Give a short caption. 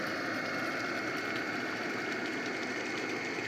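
Electric regenerative (ring) air blower running steadily for pond aeration, a constant low hum with a rushing of air.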